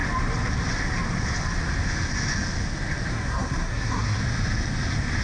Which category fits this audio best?
Soundscapes > Nature